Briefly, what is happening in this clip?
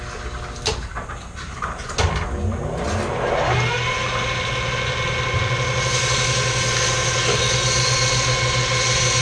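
Small benchtop metal lathe: a few clicks and knocks.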